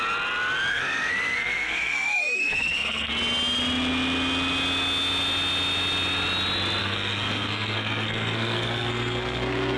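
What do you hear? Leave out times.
Motors and propellers of a camera-carrying radio-controlled aircraft spinning up from rest.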